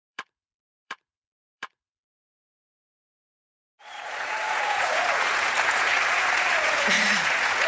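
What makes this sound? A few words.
audience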